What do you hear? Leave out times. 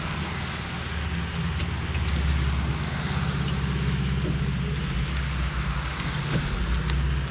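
A motor vehicle's engine running with a low, steady hum.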